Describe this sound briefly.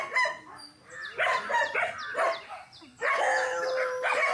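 A pack of street dogs barking and yelping almost without pause, with a few longer, drawn-out howls mixed in.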